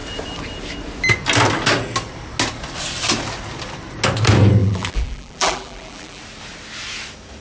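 Clicks and knocks of an apartment door's key, lock and handle as the door is worked, with one heavier thud about halfway through.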